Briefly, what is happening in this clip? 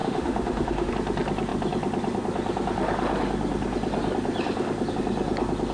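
A small motor boat's engine running steadily with a fast, even chugging.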